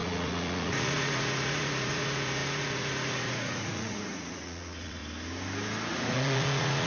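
Mahindra Scorpio's mHawk turbo-diesel engine running steadily. Around the middle its speed sinks and then climbs back up about two seconds later.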